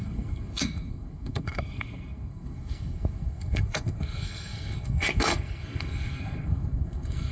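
Hands working on a car door's plastic trim and screws with small tools: a few sharp clicks and knocks, the loudest about a second in, with short stretches of rustling and scraping between them.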